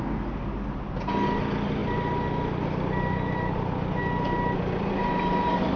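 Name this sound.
backup alarm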